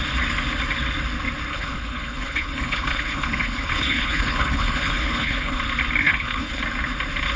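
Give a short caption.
Wind rushing over a hang glider's wing-mounted action camera during the final glide, a loud steady airflow noise that eases off as the glider slows to land.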